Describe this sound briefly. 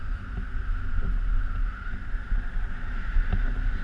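Airflow buffeting the microphone of a pole-mounted GoPro Hero3 during a paraglider flight.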